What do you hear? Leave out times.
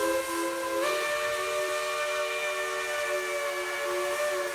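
Chime steam whistle of Black River & Western steam locomotive No. 60 blowing for the road crossing: a brief toot.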